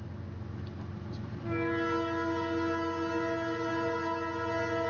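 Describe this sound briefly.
CSX freight train blowing its horn for a grade crossing in the standard long, long, short, long pattern, over the low rumble of the locomotives.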